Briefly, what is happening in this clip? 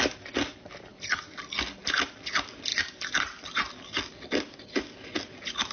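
Hard ice being bitten and chewed.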